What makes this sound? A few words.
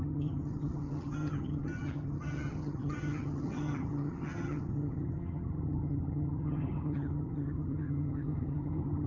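crow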